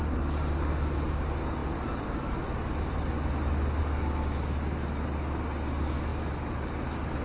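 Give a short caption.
Scania truck's diesel engine running steadily at low speed while the truck is manoeuvred.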